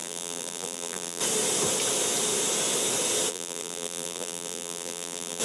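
Water running steadily from a bathtub tap, an even hiss with a couple of faint ticks.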